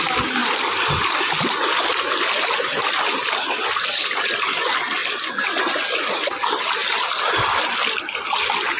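Steady rushing and trickling of a flowing stream, with a few brief low thumps.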